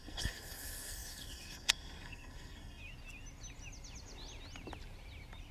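A fishing cast: a swish with line running off the casting reel, dying away over about a second, then a single sharp click. After that, small birds chirp over a faint steady background.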